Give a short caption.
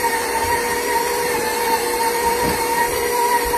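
KitchenAid stand mixer running steadily, its motor giving a constant whine as it kneads pasta dough in the bowl, with the pitch dipping slightly now and then under the dough's load.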